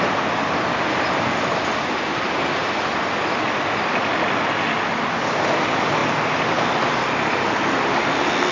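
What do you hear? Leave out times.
Vintage electric trams running on street track: a steady rolling rumble mixed with road traffic.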